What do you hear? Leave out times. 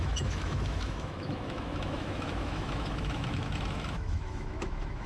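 A tow vehicle's engine running as the empty boat trailer is pulled up the launch ramp.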